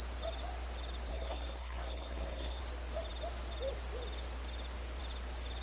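Chorus of chirping insects: a high, evenly pulsing trill that keeps on without a break, with a few faint lower chirps in the middle.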